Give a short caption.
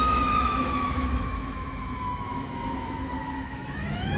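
Sirens of responding FDNY emergency vehicles. Early on, one siren repeatedly winds up quickly and slides slowly back down.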